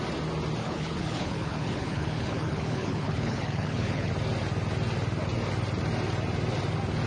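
Spice-and-feed grinding mill driven by a 6.5 hp engine, running steadily under load. The engine's even hum lies under the constant hiss of material being milled and pushed out of the outlet.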